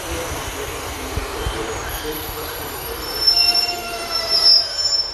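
Class 143 Pacer diesel railbus passing close by with its wheels squealing against the rails over a steady rumble. The high-pitched squeals start about one and a half seconds in, are loudest near the end, then cut off suddenly.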